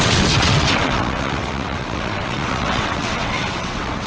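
A sudden heavy crash as a ferry strikes a steel dockside container crane, dying away over about a second into a steady rushing noise.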